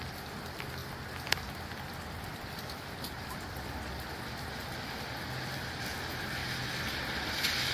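Rain and breezy wind: a steady hiss of rain over a low rumble of wind, with a single sharp drip-like tick about a second in and a brief louder rush near the end.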